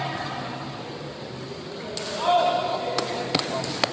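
A few sharp cracks of a sepak takraw ball being kicked, coming in quick succession near the end, along with players' voices calling out.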